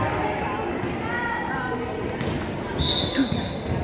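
Background chatter from spectators, a couple of knocks of a ball bouncing on the hardwood gym floor, then a single short referee's whistle blast about three seconds in, the signal to serve.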